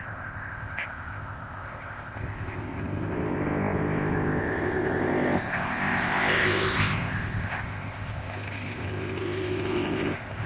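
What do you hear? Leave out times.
Apollo VRX125 quad's small 125cc single-cylinder four-stroke engine being ridden.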